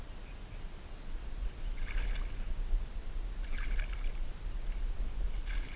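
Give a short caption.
Water splashing as a hooked ide thrashes at the surface and is scooped into a landing net: four short splashes over a steady low rumble.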